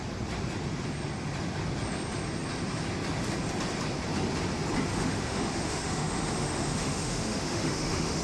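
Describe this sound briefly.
New York City Subway 6 train approaching and pulling into an elevated station, its steel wheels rumbling and clattering on the rails, with thin high wheel squeals at times. The sound grows louder as the train comes alongside.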